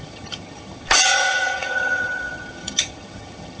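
A Glock 19 pistol shot from the draw, with the struck steel target ringing for about a second and a half. A second, shorter shot follows about two seconds later.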